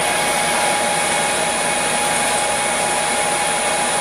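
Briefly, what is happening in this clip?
Steady mechanical whir of a small motor running, with a few thin steady whining tones over it.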